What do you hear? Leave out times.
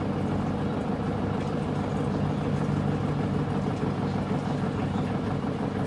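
Samsung top-load washing machine spinning its drum, the motor humming steadily, while its drain hose gushes water into a stainless steel sink.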